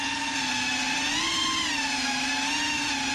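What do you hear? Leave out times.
Small FPV quadcopter's motors and propellers whining at one steady pitch with many overtones.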